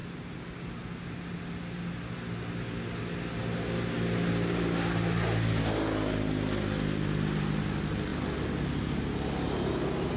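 A motor vehicle driving past: its engine hum builds up, is loudest about five and a half seconds in, then drops in pitch and fades as it moves away.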